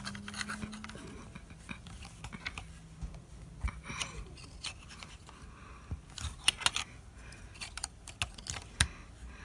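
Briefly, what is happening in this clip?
Small plastic LEGO minifigure parts being handled and pressed together: scattered light clicks and taps.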